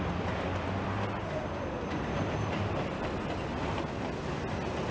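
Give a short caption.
Subway train drawing into an elevated station and slowing, its steel wheels clattering and rumbling on the rails of the elevated structure.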